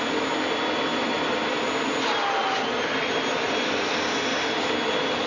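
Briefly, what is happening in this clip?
Kirby vacuum cleaner motor with its direct-drive fan switched on, running loud and steady with a whine while its hose is capped by a suction gauge.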